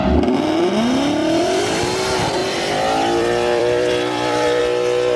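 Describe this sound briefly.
Ford Mustang's engine revving hard through a burnout, its pitch rising and falling again and again as the driver works the throttle, with the spinning rear tyres squealing.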